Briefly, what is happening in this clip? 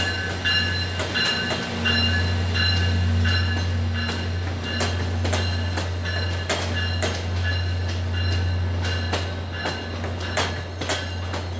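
VIA Rail F40PH-3 diesel locomotive arriving slowly at a station with its bell ringing steadily over the engine's deep rumble.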